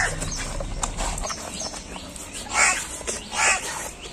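Short bird calls, three of them a second or so apart, over a quiet outdoor background.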